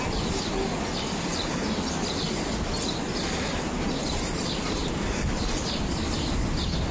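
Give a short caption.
Park ambience.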